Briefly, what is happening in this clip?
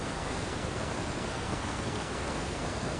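Floodwater rushing over a dam spillway and churning below it: a steady, even roar of water and spray.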